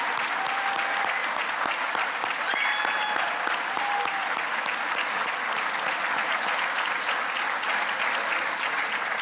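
Large audience applauding steadily, with a few cheers and whistles in the first half.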